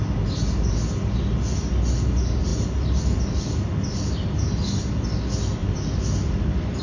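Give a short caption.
Steady low hum of a clustered honeybee swarm.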